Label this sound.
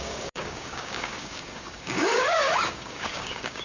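zipper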